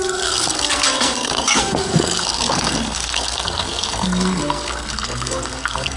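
A steady stream of orange juice pouring and splashing into a glass jar.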